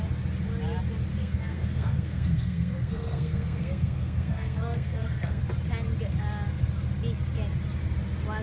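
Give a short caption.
Passenger ferry's engine running with a steady low drone, heard from inside the passenger cabin, with people talking over it.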